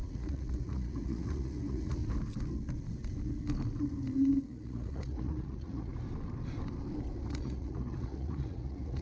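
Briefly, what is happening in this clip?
Wind rumbling on the microphone.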